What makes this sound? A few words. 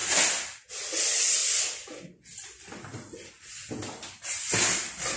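mop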